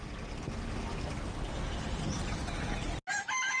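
Chickens clucking faintly over a steady low rumble, cut off abruptly near the end.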